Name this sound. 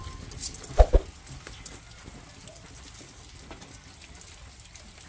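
fire tongs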